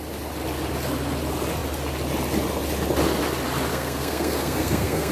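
Sea waves washing on the shore with wind buffeting the microphone, and a faint steady low hum for a few seconds near the start.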